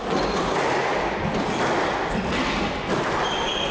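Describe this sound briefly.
Squash rally.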